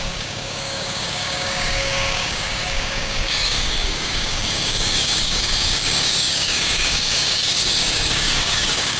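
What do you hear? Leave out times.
Corded angle grinder cutting a shopping cart's steel frame. Its motor whine holds steady.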